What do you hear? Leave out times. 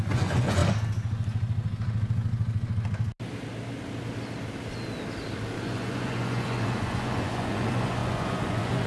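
Pickup truck engine running while the truck drives slowly over rough ground, in several edited takes with abrupt cuts between them. The last part is a steady hiss.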